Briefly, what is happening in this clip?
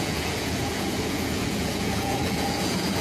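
Diesel engine of a tracked rice combine harvester running steadily as the machine drives across the stubble loaded with rice sacks, getting a little louder as it comes closer.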